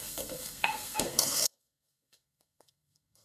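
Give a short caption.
A metal spoon scraping and clinking against an aluminium kadai as sugar is stirred into a fried banana and coconut mixture.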